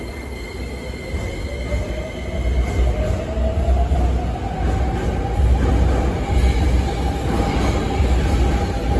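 Beijing Subway Line 1 electric train pulling out of the platform and accelerating, with a low rumble of wheels on rail. The electric whine rises in pitch and then levels off, and the sound grows louder as the cars pick up speed.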